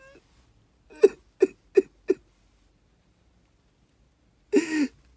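A man crying hard: a faint whimper, then four quick catching sobs about a third of a second apart, and near the end one longer, louder sob.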